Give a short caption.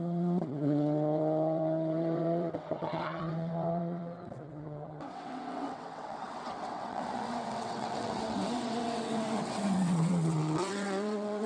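Several rally cars in turn, driven fast, engines revving hard and rising and falling in pitch through gear changes and braking.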